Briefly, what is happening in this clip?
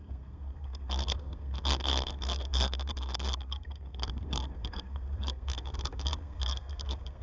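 A bicycle rolling along a gravel track: the tyres crunch and rattle over loose stones, with many small clicks over a deep, constant rumble from vibration and wind on the bike-mounted microphone.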